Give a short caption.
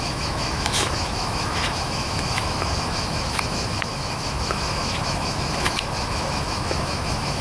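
Insects chirring steadily in a high, pulsing band, with a few sharp clicks over it.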